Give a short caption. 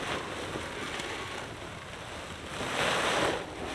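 Feed pouring from a sack into a wooden trough.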